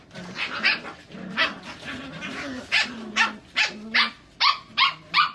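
Cocker Spaniel puppies yapping in play: short high-pitched barks, a few scattered at first, then a regular run of about two or three a second from about halfway through.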